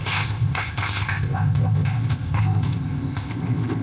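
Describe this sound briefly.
Wooden batons clacking against each other and against steel plate armour in an armoured melee: irregular sharp knocks.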